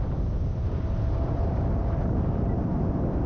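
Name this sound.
wind noise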